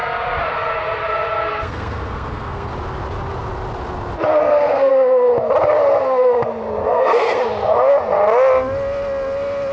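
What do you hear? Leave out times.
2012 Red Bull RB8 Formula One car's 2.4-litre V8 accelerating hard from a standing start, its high note climbing and dropping at each upshift, the rear wheels spinning on the slippery surface in first gear.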